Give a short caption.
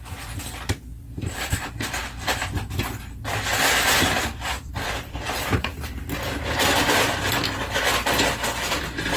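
Plastic Lego pieces being rummaged through and handled: an uneven rustle with occasional small clicks.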